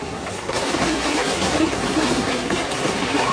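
Indistinct voices of passers-by in a street, over the rattle and jostle of a wheelchair rolling across cobblestones.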